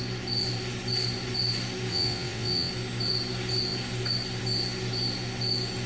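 An insect chirping steadily, short high pulses about two a second, over a low steady hum.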